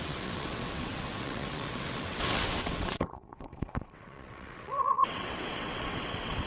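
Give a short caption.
Whitewater rapids rushing and splashing around a kayak, heard close on a boat-mounted action camera with some wind on the microphone.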